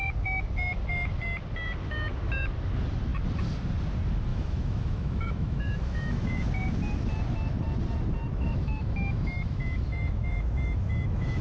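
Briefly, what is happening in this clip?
XC Tracer Maxx variometer beeping its climb tone.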